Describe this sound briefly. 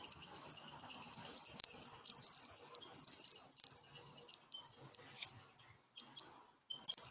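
Crickets chirping.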